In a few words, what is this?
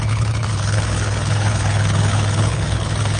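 engine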